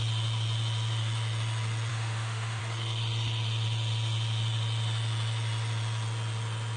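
Festool Rotex 150 random orbital sander running steadily with 120-grit paper on a padded cushion, sanding the curved surface of a Jesmonite terrazzo piece. A steady motor hum under an even sanding hiss.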